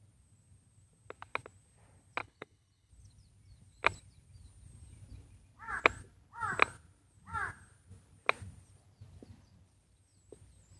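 A crow cawing three times in quick succession, each caw falling in pitch, about five and a half to seven and a half seconds in. A few sharp clicks come before, the loudest about three and a half seconds in.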